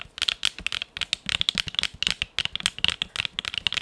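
Long acrylic nails tapping and scratching over a wooden house-shaped advent calendar and its wooden number tags, a quick, uneven run of small clicks, several a second.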